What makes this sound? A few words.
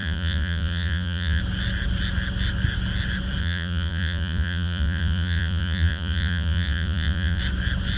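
frog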